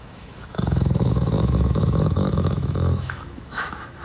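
A pit-bull-type dog growling in play: one low, rasping growl that starts about a second in and lasts roughly two seconds, then trails off.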